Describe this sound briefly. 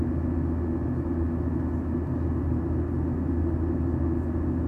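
Steady drone of an airliner's engines and rushing airflow heard inside the passenger cabin during the climb-out after takeoff.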